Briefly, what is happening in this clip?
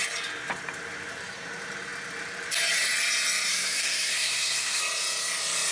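Table saw running and ripping wooden boards along the fence: a steady machine hum with the blade's rasping hiss through the wood on top.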